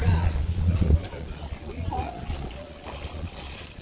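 Low rumbling wind noise on a phone microphone, strongest for about the first second and then dying down, with faint voices of people in the distance.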